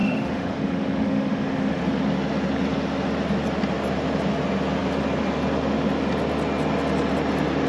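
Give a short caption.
Kubota SVL65-2 compact track loader's diesel engine running steadily while it grades gravel.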